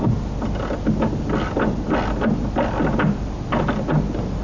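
Socket wrench turning a hex adjusting screw on a rear side-window mechanism: a run of irregular short metallic clicks over about four seconds, with a low steady hum underneath.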